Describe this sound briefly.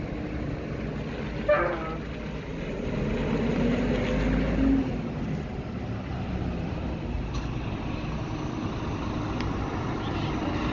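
Double-decker bus engines and street traffic running at a bus terminus, a steady mechanical drone.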